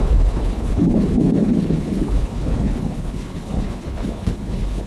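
Thunder rumbling over steady rain, with a louder peal about a second in that dies away over the following seconds.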